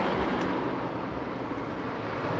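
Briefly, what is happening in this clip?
Road traffic going by, a steady noise with wind buffeting the microphone.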